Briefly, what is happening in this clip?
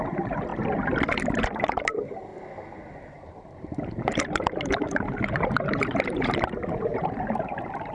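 Scuba divers' exhaled bubbles gurgling out of their regulators, heard underwater.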